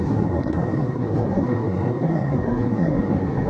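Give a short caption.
Airbus A321-200's jet engines at takeoff thrust, heard from inside the cabin over the wing.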